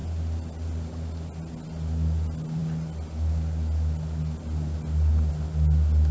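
A steady, loud, low mechanical drone, like a running engine or motor, with a faint constant hum above it and no sudden sounds.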